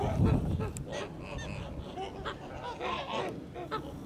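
A flock of Kholmogory geese honking, many short calls overlapping one another throughout. A brief low rumble comes just after the start.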